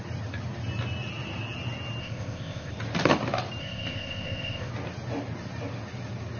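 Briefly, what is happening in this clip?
LEGO Mindstorms Robot Inventor 51515 trash sorter running.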